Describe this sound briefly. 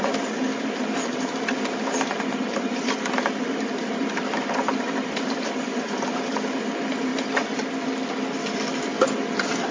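A small electric orbital sander running steadily as it wet-sands a plastic light-bar dome, giving a constant buzzing hum, with a few sharp knocks along the way.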